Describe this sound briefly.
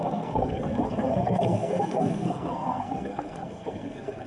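Muffled underwater sound heard through a camera's waterproof housing: water sloshing and gurgling, with crackling bubbles.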